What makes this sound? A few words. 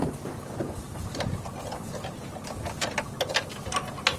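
train coupler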